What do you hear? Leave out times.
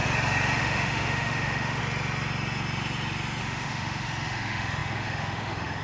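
1969 Ford 140 garden tractor's engine running steadily with its mower deck cutting through and mulching dry leaves.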